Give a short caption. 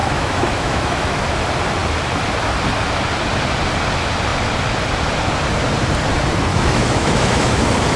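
Steady rushing wind noise on a phone's microphone.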